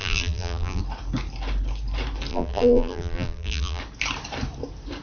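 Wet, sticky clicks and squelches of fingers pinching fufu and pulling it through stretchy ogbono soup, with mouth-eating sounds, irregular and close up.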